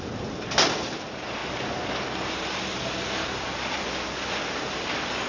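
Car-body assembly line machinery running with a steady hiss and hum, with one sharp knock about half a second in.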